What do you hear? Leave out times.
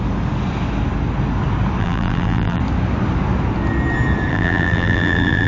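Metronom double-deck push-pull train rolling in and slowing to a stop, its running noise growing as it nears.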